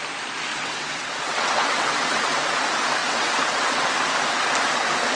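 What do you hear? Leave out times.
Shallow stream running over rocks and stones: a steady rush of water.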